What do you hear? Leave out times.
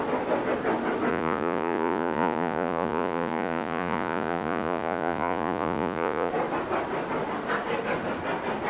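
Steam locomotive hauling a goods train, its exhaust beating in a rapid, even chuff that slowly fades as the train draws away.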